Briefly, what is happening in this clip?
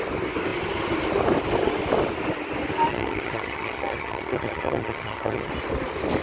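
Wind blowing on the microphone over a steady noise of road traffic and breaking surf below.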